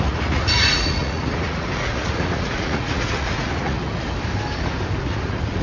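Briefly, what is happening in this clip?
Tank cars of a long freight train rolling steadily past, a continuous rumble of steel wheels on rail.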